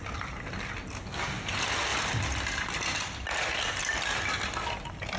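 Dry agarwood chips clattering and rustling as a hand rummages through a heap of them, with one sharper click about three seconds in.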